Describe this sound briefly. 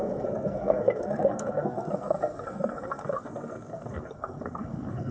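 Scuba diver's regulator breathing underwater.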